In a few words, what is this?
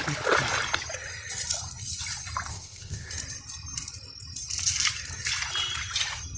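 water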